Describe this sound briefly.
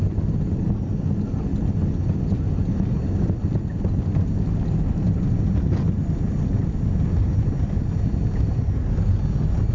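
Steady low rumble of a moving vehicle heard from inside its cabin.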